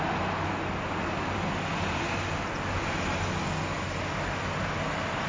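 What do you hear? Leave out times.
Steady road traffic noise, with a low engine hum underneath.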